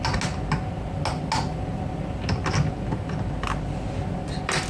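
Small, sharp plastic clicks and taps as a plastic spudger pries the loudspeaker module out of a smartphone's frame: a quick run of about five clicks at the start, a few fainter ones in the middle, and a louder clack near the end.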